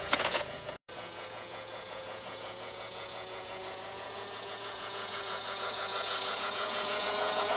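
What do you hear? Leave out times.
Toy train locomotive running on plastic track: a small electric motor whining with a fast, even clicking from its gears and wheels. It grows louder and fades away again several times, and cuts off abruptly and restarts a few times along the way.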